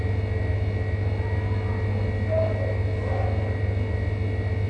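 Steady low electrical hum with a faint, thin high whine over it, unchanging throughout.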